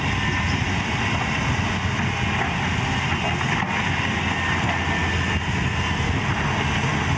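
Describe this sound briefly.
Caterpillar hydraulic excavator's diesel engine running steadily under working load.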